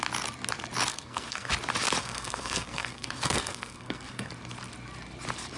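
Plastic bubble mailer crinkling and rustling in irregular crackles as it is handled and cut open with scissors, with one sharp click about three and a half seconds in.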